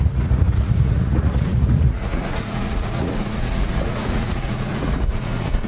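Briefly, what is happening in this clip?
Wind buffeting the microphone on a fishing boat running at speed.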